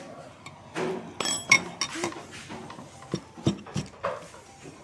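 Metal spoon and fork clinking and scraping in a ceramic noodle bowl while eating, with one sharp ringing clink about one and a half seconds in and a few low knocks around the middle.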